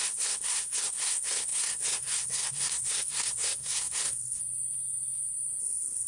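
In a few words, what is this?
hand saw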